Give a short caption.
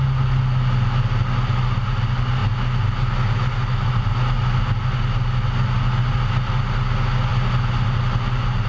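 Cessna 172's piston engine and propeller droning steadily in flight, heard from a camera mounted outside the aircraft with air rushing past.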